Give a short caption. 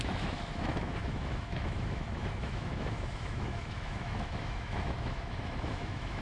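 Steady wind noise buffeting the microphone, a dense low rumble.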